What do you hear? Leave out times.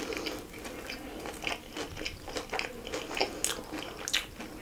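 Close-miked chewing and crunching of a deep-fried kaassoufflé, a crisp Dutch cheese pastry.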